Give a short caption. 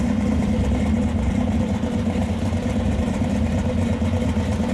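A lifted pickup's engine rumbles.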